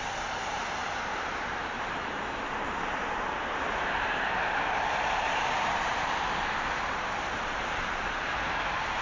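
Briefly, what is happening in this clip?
Airbus A350-900 jetliner landing on a wet runway: the whine of its Rolls-Royce Trent XWB engines on short final gives way to steady engine noise and the hiss of tyre spray as it touches down and rolls out.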